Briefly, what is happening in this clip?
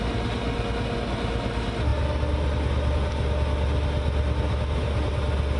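Diesel engines of an asphalt paver and a tipper truck running during road paving.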